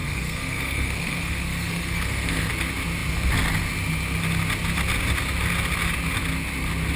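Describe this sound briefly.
Jet boat running along a river: a steady engine drone under rushing water and wind.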